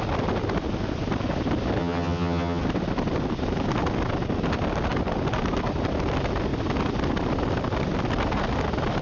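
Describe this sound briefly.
Heavy wind buffeting the microphone over the low drone of a bass boat's Evinrude E-TEC 250 two-stroke V6 outboard and the hull running on the water at high speed, as the boat accelerates from about 38 to 59 mph.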